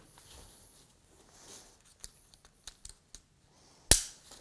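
Plastic strap clips of a hip positioner being fastened onto a gait trainer's chest prompt: a series of small clicks and strap rustle, then one sharp, loud snap about three and a half seconds in and another just before the end.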